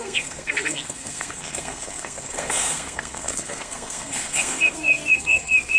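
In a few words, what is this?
bird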